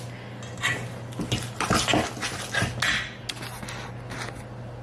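A fork clinking against a stainless steel mixing bowl and hands mashing a sticky sugar-and-butter mixture, with scattered clinks and wet squishing, densest in the middle. A steady low hum runs underneath.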